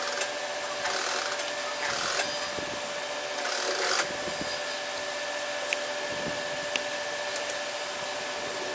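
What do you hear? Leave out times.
Industrial sewing machine running while top-stitching a denim zipper fly: a steady motor hum.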